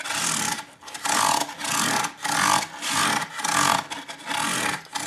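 320-grit sandpaper wrapped around a dowel, rubbed back and forth over ukulele frets in steady strokes about twice a second: a scratchy rasping that polishes the file scratches out of the freshly crowned frets.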